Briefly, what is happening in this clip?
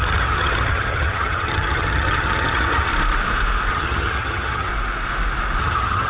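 Go-kart engine running at speed on the track, its note rising and falling with throttle through the corners, with wind buffeting the onboard microphone.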